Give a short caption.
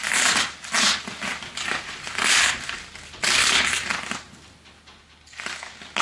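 Plastic bubble wrap around a telescope tube crinkling in a series of bursts as it is handled and pulled open.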